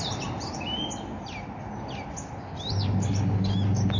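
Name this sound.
birds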